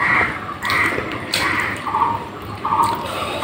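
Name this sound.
animal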